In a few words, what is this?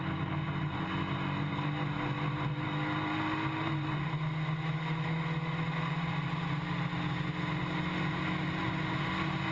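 race car engine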